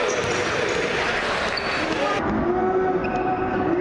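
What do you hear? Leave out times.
Live sound of a basketball game in a gym: the ball dribbling on the court, short high sneaker squeaks, and indistinct players' shouts, all echoing in the hall.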